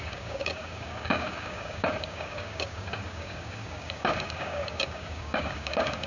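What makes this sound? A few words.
fireworks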